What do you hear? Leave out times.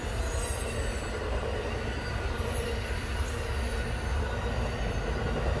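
Amtrak Empire Builder passenger train passing close by.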